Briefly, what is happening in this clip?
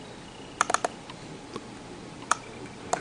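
Laptop keyboard keys clicking: a few scattered single presses.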